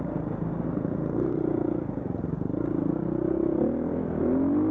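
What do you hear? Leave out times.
Husqvarna single-cylinder dirt bike engine heard from the rider's own bike, revving up and down over and over as the throttle is worked along a bumpy whoop track.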